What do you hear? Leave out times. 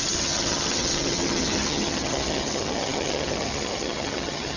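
A steam locomotive standing with steam hissing.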